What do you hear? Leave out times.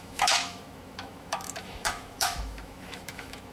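Hand ratchet and 12 mm socket clicking, with metal tools clinking, as the tight bolts of the oil filter housing on a Honda J30A4 V6 engine block are loosened by hand. Irregular sharp clicks, some in quick runs of several.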